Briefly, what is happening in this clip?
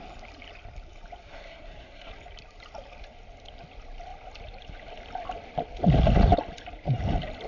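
Muffled underwater water noise picked up by a submerged camera.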